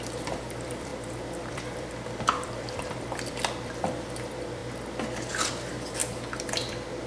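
A spoon stirring thick chili and beans in an Instant Pot's stainless steel inner pot: soft, wet squishing with a few light clicks of the spoon against the pot, over a faint steady hum.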